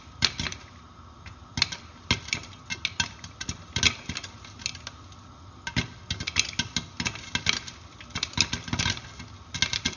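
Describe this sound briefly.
Popcorn kernels popping in hot oil in a pot with a glass lid, the popped kernels hitting the lid.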